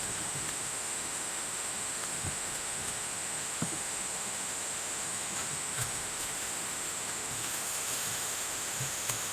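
Marinated meat and green peppers sizzling on a small charcoal grill: a steady hiss with a few faint crackles.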